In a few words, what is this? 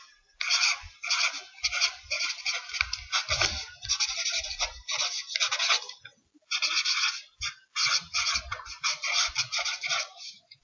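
marker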